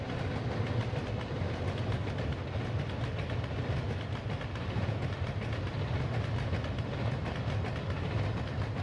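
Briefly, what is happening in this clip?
Double-headed freight train hauled by two Electroputere 060-DA (LDE2100) diesel-electric locomotives with Sulzer engines.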